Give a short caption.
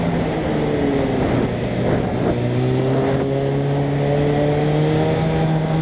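1998 Suzuki Bandit's inline-four engine heard on board while riding, its note climbing and falling with the throttle through the bends, with a couple of brief breaks where the pitch drops. Wind rushes over the microphone.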